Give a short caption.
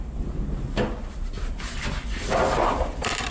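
Handling noises as a charger cable is plugged into a power strip and a portable nail drill.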